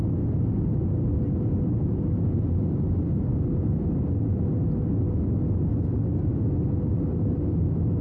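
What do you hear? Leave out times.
Steady cabin noise inside an Airbus A321 airliner on approach: a constant rumble of engines and airflow.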